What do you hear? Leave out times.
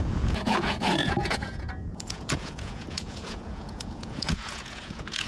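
Axe blows splitting a short log of twisted-grain firewood, with the wood scraping and creaking as it gives; several sharp knocks.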